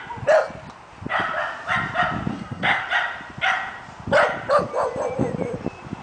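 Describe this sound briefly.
Small dog barking and yipping repeatedly in quick runs of sharp, high barks, with two short pauses.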